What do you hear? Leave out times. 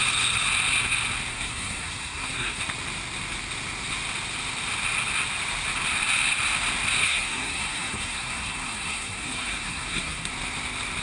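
Motorcycles cruising at highway speed, heard from a camera on a moving bike: a steady engine drone under constant wind and road rush.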